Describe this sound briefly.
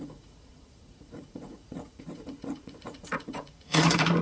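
A felt-tip marker writing on paper: faint, quick, irregular scratching strokes.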